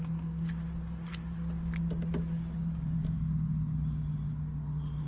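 A steady low mechanical hum, like a motor running, holds one pitch throughout, with scattered light clicks and knocks over it.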